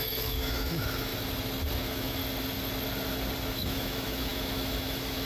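StepperOnline A6 100 W AC servo motor spinning a second, coupled servo on a bench test stand: a faint, steady hum with thin steady tones. A soft knock about one and a half seconds in.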